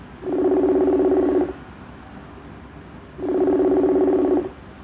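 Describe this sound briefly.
Outgoing-call ringback tone from a smartphone calling app.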